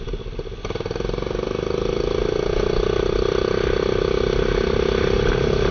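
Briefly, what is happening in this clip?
Yamaha Grand Majesty scooter's engine running steadily under way, with road and wind noise.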